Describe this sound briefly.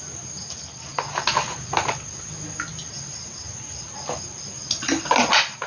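Drinking from a plastic bottle.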